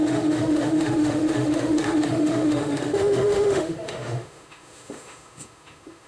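Domestic sewing machine stitching a seam through cotton fabric: a steady hum with rapid needle ticks that speeds up for a moment and then stops about four seconds in. A few faint clicks follow.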